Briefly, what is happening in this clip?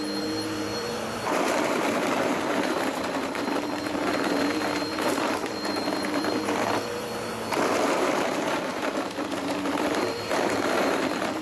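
Bissell CleanView OnePass upright vacuum running on carpet, its motor humming steadily.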